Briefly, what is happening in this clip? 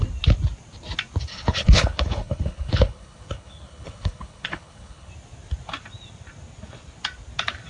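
Irregular clicks and taps of a wire cage trap being poked and pried at with a stick and a pole to get its door open.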